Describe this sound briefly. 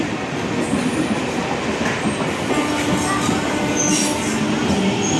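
Passenger train coaches rolling past the platform as the train pulls out of the station: a continuous loud rumble of wheels on rail, with irregular clicks and knocks from the wheels over rail joints.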